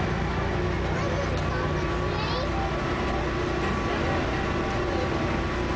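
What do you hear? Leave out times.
Steady rumble and hum of a moving passenger train car heard from inside the coach, with faint passenger voices in the background.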